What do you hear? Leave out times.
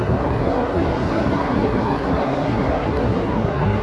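Atlantic surf breaking and washing up a sandy beach: a steady rush of wave noise without breaks.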